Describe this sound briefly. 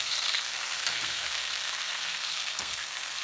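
Thin slices of raw Nendran banana deep-frying in hot refined oil, sizzling hard, with a wire skimmer stirring through them. The oil is still bubbling vigorously, the sign that the chips are not yet cooked through.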